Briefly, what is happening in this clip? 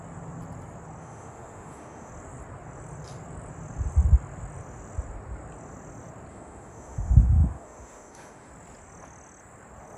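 Insects calling: a steady high-pitched buzz.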